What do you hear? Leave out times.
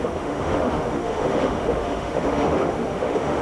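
Electrolux front-load washer drum turning and tumbling a wet moving blanket on the heavy duty cycle, with irregular knocks as the load falls.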